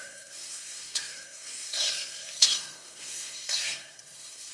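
Rice noodles and egg sizzling in a hot wok as a metal spoon stirs and tosses them. The spoon scrapes and strikes the wok several times, each clank ringing briefly.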